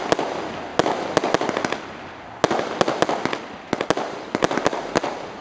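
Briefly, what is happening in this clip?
A 49-shot consumer firework cake, Star Comet's 'Bandidos' (Art. 670), firing its shots in quick succession.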